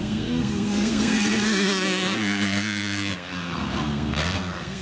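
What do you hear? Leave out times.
Motocross dirt bike engines revving hard and easing off as bikes ride past in turn, the pitch rising and falling with each throttle change and gear shift.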